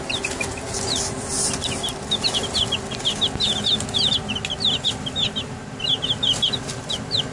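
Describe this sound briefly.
A brood of young chicks peeping.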